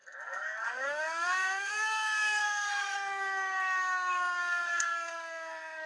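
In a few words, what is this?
siren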